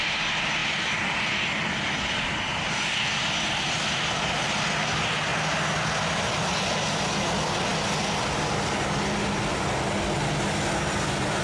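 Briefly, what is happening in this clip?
Jet airliner engines passing close, loud and steady.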